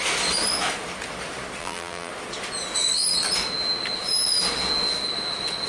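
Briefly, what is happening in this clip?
A steel spoon clinking and scraping in a stainless-steel thali bowl of chana curry, over a noisy background.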